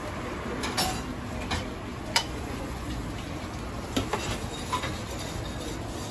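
Metal kitchen utensils clinking against trays and a bowl as a doner sandwich is put together. There are about six sharp clinks at irregular intervals, the loudest about two seconds in, over a steady background noise.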